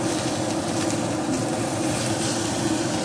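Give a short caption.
Chicken pieces sizzling steadily as they fry in oil in a stainless steel pan, with a steady low hum beneath.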